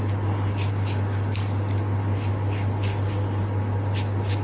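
Silicone pastry brush stroking and dabbing around the pastry rim of a pie dish: a quick, irregular string of soft, scratchy brush strokes, over a steady low hum.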